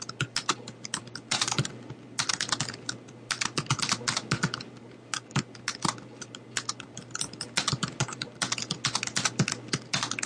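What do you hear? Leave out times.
Typing on a computer keyboard: irregular runs of key clicks, broken by short pauses.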